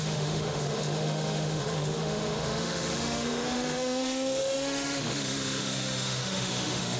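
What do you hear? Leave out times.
Late model stock car's V8 engine running at speed.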